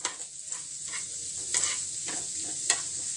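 Scrambled egg mixture sizzling in a hot pan while a spatula stirs it, scraping and tapping against the pan at irregular moments over a steady frying hiss.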